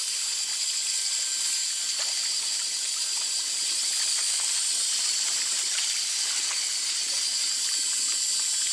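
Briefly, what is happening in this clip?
Water trickling and lapping, an even hiss with faint scattered ticks, steady throughout, with a faint steady high tone underneath.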